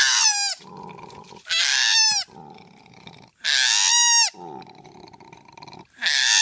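Koala screaming: four loud, high-pitched wailing calls, each falling in pitch, with quieter, lower sounds between them.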